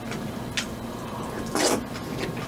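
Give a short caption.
Eating-table handling sounds: a few light clicks of a spoon and chopsticks against the dishes.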